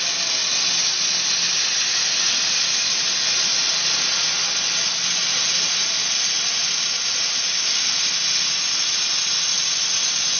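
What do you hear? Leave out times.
12 kW fiber laser cutting 30 mm stainless steel with compressed air as the assist gas: a steady loud hiss of the air jet blasting through the cut.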